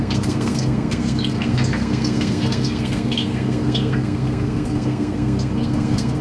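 Hot oil sizzling and crackling around starch-coated tofu cubes deep-frying, with scattered sharp pops over a steady low hum.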